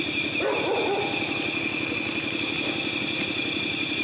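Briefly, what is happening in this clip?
Night insect chorus of crickets: a steady high pulsing trill over a lower steady drone.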